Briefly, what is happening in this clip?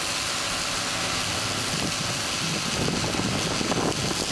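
John Deere combine running steadily as it harvests soybeans, its engine and threshing machinery making a constant hum and hiss.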